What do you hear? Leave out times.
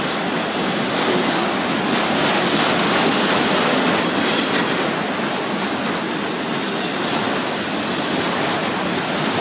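Freight train of autorack cars rolling past close by: a steady rumble of steel wheels on rail with runs of rapid clicking as the wheels cross rail joints.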